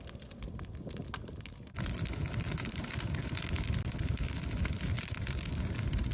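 Bonfire of dry cleared brush burning: dense crackling and popping of burning twigs over a low rumble of the flames, much louder from about two seconds in.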